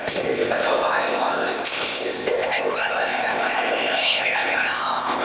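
Several people talking over one another in a large sports hall, with a sharp smack about one and a half seconds in.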